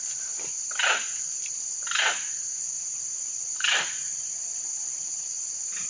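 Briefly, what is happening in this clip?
A steady high-pitched drone of insects.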